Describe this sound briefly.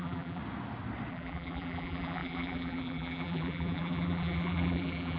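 Road traffic.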